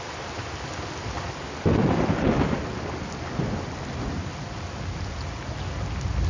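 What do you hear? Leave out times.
Thunderstorm: steady rain.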